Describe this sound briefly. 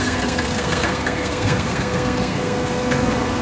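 Automatic horizontal hydraulic baler running, its hydraulic pump motor giving a steady hum with held tones.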